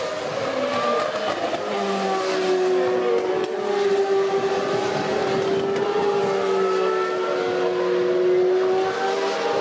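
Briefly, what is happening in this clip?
Several GP2 single-seater race cars with 4-litre Mecachrome V8 engines running at high revs through a corner. Their engine notes overlap, gliding down and back up over and over as the cars slow and accelerate.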